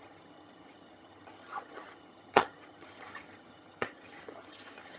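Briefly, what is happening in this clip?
Hands working a Maxxis Raze cyclocross tyre onto a Velocity A23 rim: rubber rubbing and scraping against the rim at irregular intervals, with a few sharp snaps.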